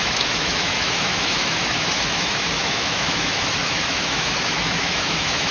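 Steady rain: an even hiss of rainfall with single drops ticking faintly here and there.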